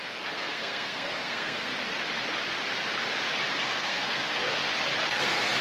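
Steady rushing of a rain-swollen creek, growing slowly louder, with an abrupt jump in loudness about five seconds in.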